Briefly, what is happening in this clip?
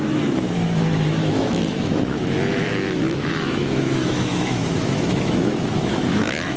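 Several motocross bikes' engines revving hard through gear changes, their pitches rising and falling over one another as they pass.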